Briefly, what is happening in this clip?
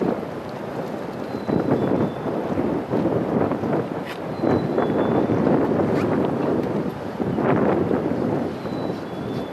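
Wind buffeting the camera microphone in uneven gusts.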